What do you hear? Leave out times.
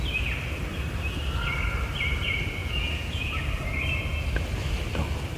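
Wild turkeys calling: a steady stream of short, repeated calls from the flock, with a tom gobbling among them.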